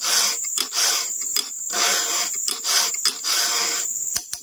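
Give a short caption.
A file rasping across the cutters of a chainsaw chain, sharpening a chain that has gone dull.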